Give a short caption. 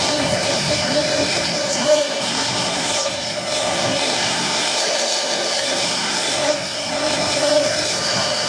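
A CNC router spindle carves a relief pattern into a wooden door panel. It makes a steady whine over the continuous hiss of the bit cutting the wood.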